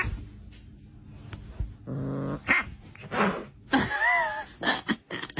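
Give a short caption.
A cat calling in several short bursts.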